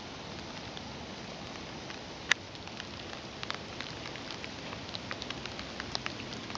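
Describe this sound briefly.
Horse pulling hay from a hay net and chewing: scattered short crackles and clicks over a steady hiss.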